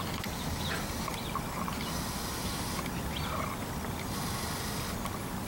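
A few sharp, light taps and clicks, the loudest near the start, as a crow pecks and shifts on a wooden bird feeder close to the microphone.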